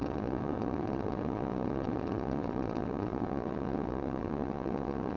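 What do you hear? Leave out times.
Steady road noise of a car driving at motorway speed, heard from inside the cabin.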